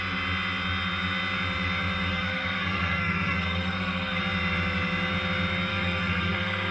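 Multirotor drone's electric motors and propellers running steadily, heard from the camera mounted on the drone, with slight shifts in pitch as it holds position and turns.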